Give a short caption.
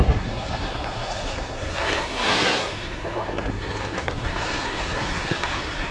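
Wind buffeting the microphones of a pole-held 360 action camera while skiing downhill, a heavy low rumble.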